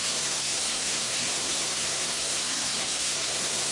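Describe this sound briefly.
Heavy rain falling steadily on corrugated metal roofs and wet ground, an even hiss that does not let up.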